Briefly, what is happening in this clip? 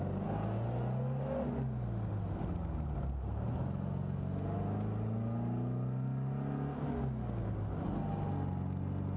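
1964 MGB roadster's 1.8-litre four-cylinder engine under way.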